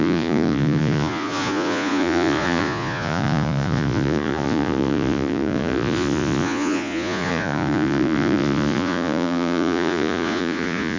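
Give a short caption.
Several motocross bikes racing, their engines revving up and down as riders accelerate, shift and back off, the rising and falling engine notes overlapping throughout.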